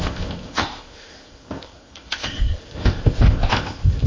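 Handling noise from a handheld phone being moved about: rubbing and a series of knocks and bumps, the loudest about three and a half seconds in.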